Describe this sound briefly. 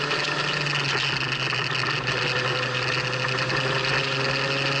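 Motorcycle engine running at road speed under heavy wind and road noise, its pitch climbing several times.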